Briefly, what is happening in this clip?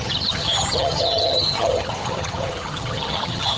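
Garden fountain trickling steadily, with short faint bird notes over it.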